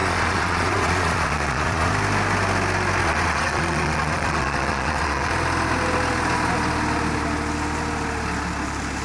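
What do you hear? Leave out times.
Ford 3610 tractor's three-cylinder diesel engine labouring steadily under a heavy load as it drags a high-piled sugarcane trolley through a field.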